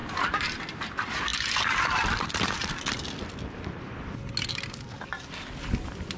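Aerosol spray paint cans clattering and clinking against one another as a bagful is tipped out onto dry ground, the thickest clatter about one and a half seconds in, then a few single knocks of cans being set down.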